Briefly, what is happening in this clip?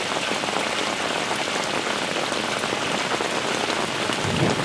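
Flash-flood runoff pouring across a lawn into an overloaded storm sewer inlet: a steady rush and splash of water.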